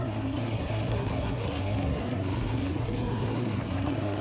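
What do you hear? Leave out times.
Yamaha Raptor 700R quad's single-cylinder four-stroke engine running on a dirt trail.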